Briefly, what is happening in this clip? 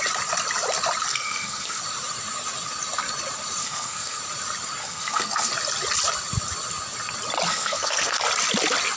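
Pond carp and tilapia splashing and slurping at the water surface as they feed: irregular small splashes and gulps that come in busier flurries.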